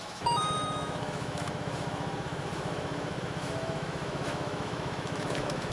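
About half a second in, a nearby engine starts a steady, fast low pulsing idle, with a short high beep as it begins.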